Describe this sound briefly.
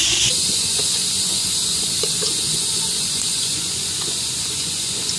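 Baby-jackfruit koftas deep-frying in hot oil in a karai.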